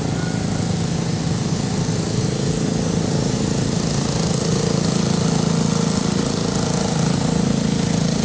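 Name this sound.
engine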